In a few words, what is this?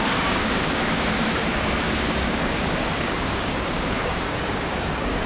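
stream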